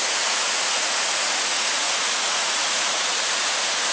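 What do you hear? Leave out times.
Waterfall cascading over rock ledges: a steady, even rushing hiss of falling water.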